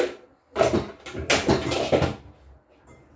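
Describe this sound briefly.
Kitchen cupboard and dishes being handled.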